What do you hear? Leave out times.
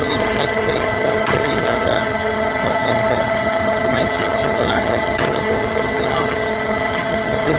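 Cable-pulling capstan winch running steadily with a constant whine as it hauls rope for a cable pull.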